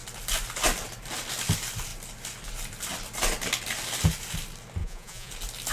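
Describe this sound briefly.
Foil trading-card pack wrappers crinkling and tearing as packs are opened by hand.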